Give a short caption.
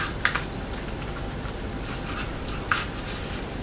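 A hatchet's wooden handle is pushed through a leather belt loop.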